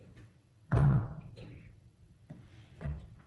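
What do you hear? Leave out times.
Metal paint tins handled on a wooden workbench.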